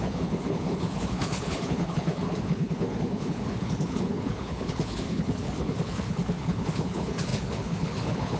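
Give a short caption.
Indian Railways express passenger train running at speed, heard from inside a coach by an open window or door. A steady rumble of wheels on the track and rushing air, with occasional sharp clacks from the rail joints.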